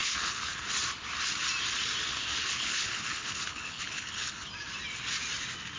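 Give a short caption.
Tent fabric rustling and crinkling as the door panel is handled and pulled back.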